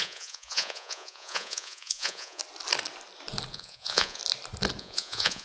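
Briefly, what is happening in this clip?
A cat chewing raw duck leg, crunching and cracking through the meat and bone in quick, irregular bites, close to the microphone.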